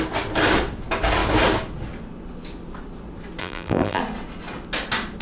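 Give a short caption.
Rummaging off to one side: things being moved and handled, with rustling and a run of sharp knocks.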